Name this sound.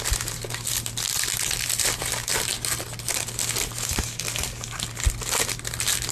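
foil wrapper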